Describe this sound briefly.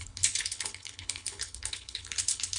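Hot ghee sizzling and crackling in a small tempering pan, with dried red chillies, mustard seeds and lentils frying in it.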